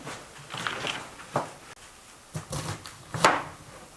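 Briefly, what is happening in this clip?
Irregular wooden knocks and clatter.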